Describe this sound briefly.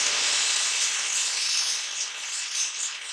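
Wooden knife-handle scale being ground against a spinning abrasive disc on a homemade disc sander.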